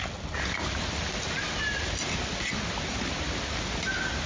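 Sparse faint clicks and light scraping of a metal ladle stirring fish curry in a clay pot.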